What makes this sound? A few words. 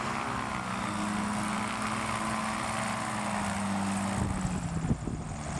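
aircraft engine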